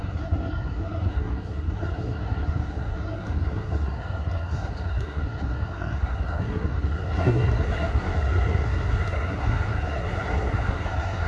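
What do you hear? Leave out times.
Electric commuter train running along the line, heard from behind the driver's cab window: a steady low rumble of wheels on rail with a faint steady whine.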